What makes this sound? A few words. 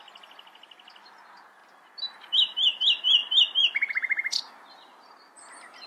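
nightingale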